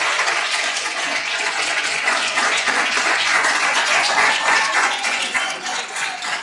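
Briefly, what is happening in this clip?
Audience applauding.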